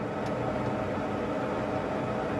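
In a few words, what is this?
lathe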